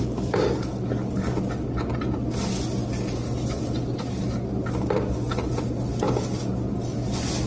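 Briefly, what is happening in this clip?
Household handling noises: scattered light clinks and knocks over a steady low hum.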